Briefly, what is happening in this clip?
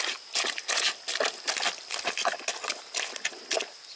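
Rubber boots treading and kneading wet soil mixed with straw, with irregular squelches and sucking as the feet sink and pull out of the mud.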